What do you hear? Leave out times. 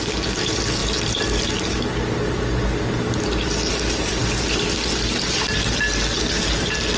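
Chopped onion and garlic sizzling in hot oil in a frying pan, a steady hiss with light crackles.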